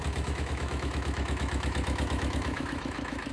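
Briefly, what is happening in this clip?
Hanomag Perfekt 300 tractor's diesel engine running at a steady speed.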